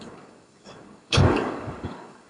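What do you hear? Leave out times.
Close eating sounds of a meal taken by hand: a few short wet clicks and smacks of chewing.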